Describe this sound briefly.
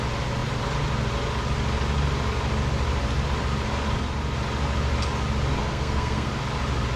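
Steady mechanical drone of machinery running constantly.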